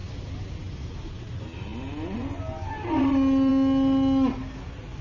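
A cow mooing once: a rising start, then a loud, steady, held call that ends abruptly.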